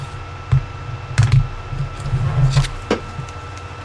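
Irregular clicks and knocks of things being handled on a tabletop, with dull low thuds under them. The loudest pair comes about one and a half seconds in, a scrappier run follows around two and a half seconds, and a single sharp click comes just after three seconds.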